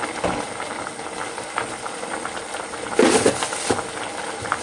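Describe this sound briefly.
Potato stew simmering in a little water in a small metal pot on a gas burner, bubbling with a steady fine crackle.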